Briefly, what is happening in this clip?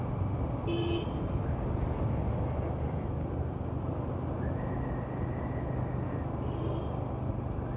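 Wind rushing over the microphone and engine noise of a moving motorcycle in traffic.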